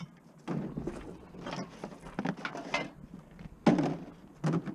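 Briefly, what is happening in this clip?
Empty glass bottles and aluminium cans clinking and rattling against each other as they are pulled by hand from a heap of empties, with a few sharp, ringing glass clinks among irregular handling noise.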